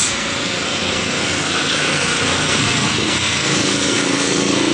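A motor vehicle engine runs close by over a steady wash of noise, its hum growing louder toward the end.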